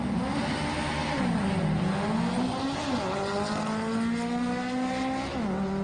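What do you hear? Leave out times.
Drag-racing cars' engines accelerating hard down the strip.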